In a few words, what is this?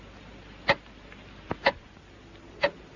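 clock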